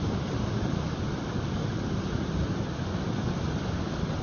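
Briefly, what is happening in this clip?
Floodwater pouring over a river weir and churning in the white water below: a steady, unbroken rush of water.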